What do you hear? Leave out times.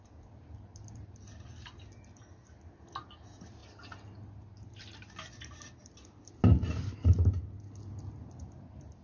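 Camping gear being handled and set down on a wooden floor.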